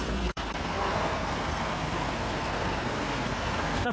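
Steady city street traffic noise, with a brief drop-out about half a second in. Near the end comes a short, shrill burst of a voice in rapid pulses, about nine a second.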